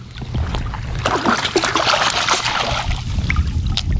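Hooked redfish thrashing and splashing at the water's surface as it is brought into a landing net, with irregular splashes and sloshing water.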